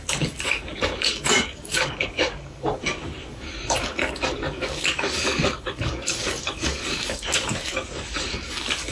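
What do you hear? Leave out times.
Chewing and mouth sounds of a person eating rice and curry by hand, with many small clicks and smacks.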